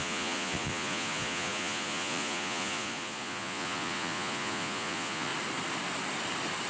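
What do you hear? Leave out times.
Steady rush of water from the Korbu waterfall, still falling beneath its shell of ice into the open pool below.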